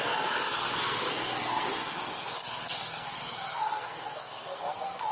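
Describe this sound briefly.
Outdoor background ambience: a steady hiss that slowly fades.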